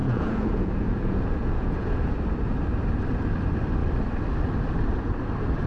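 Kawasaki Versys 650 parallel-twin motorcycle riding at a steady speed, its engine running under a steady rush of wind on the microphone.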